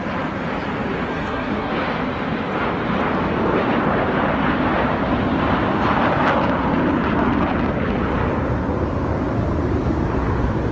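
A formation of display aircraft flying past, their engines making a steady rushing roar that grows louder toward a peak about halfway through and then eases slightly.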